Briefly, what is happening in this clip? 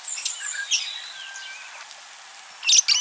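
Budgerigars chirping and chattering: short, irregular bursts of high twittering calls, with brief pauses between them.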